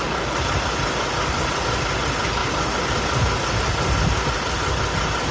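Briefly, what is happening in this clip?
A 4x4 vehicle driving on a dirt track: a steady engine and tyre rumble.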